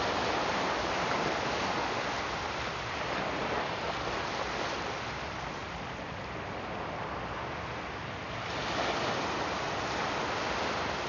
淡水區崁頂里, New Taipei City - the waves
at the seaside, Sound waves
Zoom H2n MS+XY + H6 XY
New Taipei City, Taiwan, 5 April 2016